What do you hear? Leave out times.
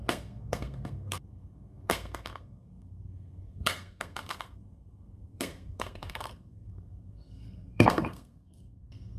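Blu Z5 plastic feature phone dropped again and again onto concrete.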